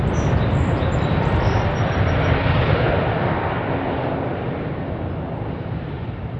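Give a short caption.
Jet airliner passing.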